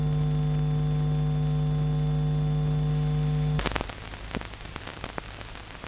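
Steady electrical buzz-hum with many overtones, cutting off abruptly a little under four seconds in, leaving faint hiss with scattered soft clicks, like the crackle of an old film soundtrack.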